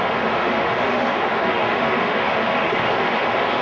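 Steady, even vehicle noise, with a couple of faint clicks about three seconds in.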